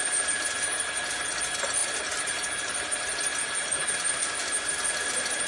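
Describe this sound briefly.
Engine oil bottle capping line running: the slat-chain conveyor and the capping machine's motor give a steady mechanical hum with a constant high whine.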